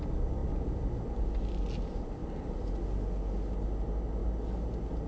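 Steady low rumble of a Mercedes-Benz GL-Class SUV driving slowly along a dirt off-road track, heard from inside the cabin: engine and tyre noise.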